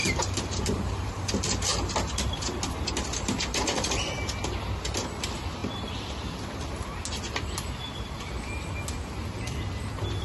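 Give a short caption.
Male Australian king parrot pecking at a wooden railing.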